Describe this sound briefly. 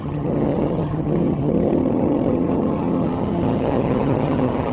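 Dirt bike engine being ridden hard on a trail, revving up and falling back over and over as the throttle is worked.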